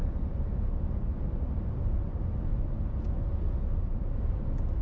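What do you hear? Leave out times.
Scania S770 truck's 16.4-litre V8 running under steady load as the truck drives along a road, heard inside the cab as a steady low rumble mixed with tyre and road noise, with a faint steady hum above it.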